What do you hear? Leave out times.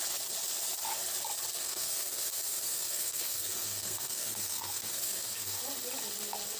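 Spice paste sizzling in hot oil in an iron kadai.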